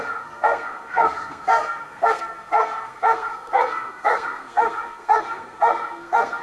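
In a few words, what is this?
dog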